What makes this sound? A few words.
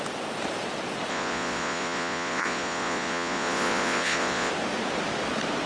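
ambient noise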